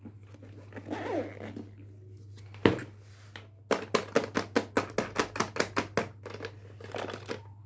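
A zippered fabric vanity case is opened, with a short zipping sweep about half a second in and one sharp knock about two and a half seconds in. After that comes a quick run of about a dozen clicks, roughly five a second, and rustling as hands move the plastic toys and dolls inside the case.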